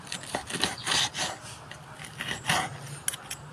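Table knife sawing through a grilled pork chop on a wooden cutting board, the blade scraping and rubbing against the board in short, irregular strokes.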